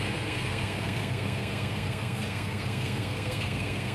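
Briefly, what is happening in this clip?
Claas Mercator 75 combine harvester running steadily under load while harvesting barley, heard from inside the cab: a constant loud mechanical drone of engine and threshing machinery, with a low hum and a higher whine.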